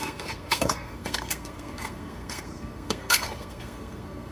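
Scattered light clinks and knocks of kitchen utensils against a stainless steel mixing bowl, the loudest a little after three seconds in.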